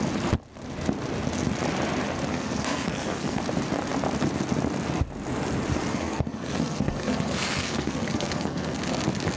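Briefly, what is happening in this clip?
Dense, unbroken crackling and popping of many firecrackers and fireworks going off across the city at once.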